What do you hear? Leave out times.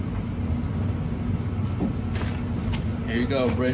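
Hyper-G 17-gauge tennis string being pulled off its reel and handled.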